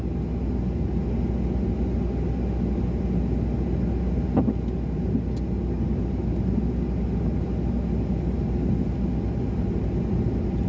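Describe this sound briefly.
Car cabin noise while the car idles in traffic: a steady low engine hum and rumble, with a few scattered sharp clicks.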